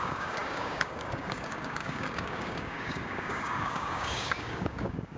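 Road traffic passing, with an uneven wind rumble on the microphone and a few small clicks; the high hiss thins out about four and a half seconds in while the low rumble grows.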